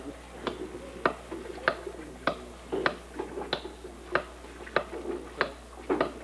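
Steady, even ticking: sharp clicks a little under two a second, at a regular beat.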